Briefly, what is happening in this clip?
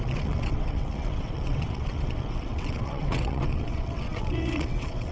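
Steady road and engine noise heard inside a car cruising at highway speed, a constant low rumble.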